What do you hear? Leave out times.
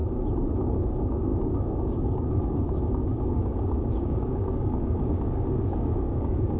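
Steady, loud wind rumble on a handlebar-mounted action camera's microphone, mixed with the rolling and vibration of a bicycle on a paved path.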